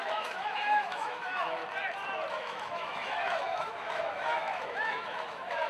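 Several voices of players and spectators shouting and calling out across an outdoor football pitch, overlapping one another.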